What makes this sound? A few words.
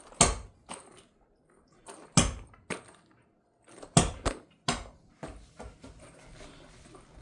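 knocks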